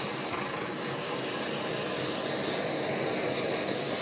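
Kitchen blowtorch flame running with a steady rushing noise as it browns a meringue topping.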